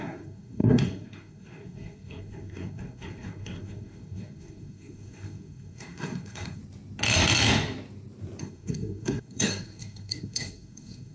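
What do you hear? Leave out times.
Steel hex nuts and a threaded tie rod being handled against the metal stretcher plates and flanges: metal clinking with a few louder knocks.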